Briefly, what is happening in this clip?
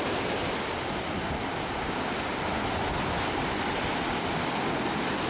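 Sea surf breaking and washing up on a sandy shore as a steady rush, with wind buffeting the microphone.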